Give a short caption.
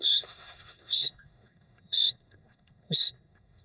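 Grey francolin dust-bathing in dry soil: scattered small scrapes and clicks of earth and pebbles, and a few short rustling flurries of feathers and dust.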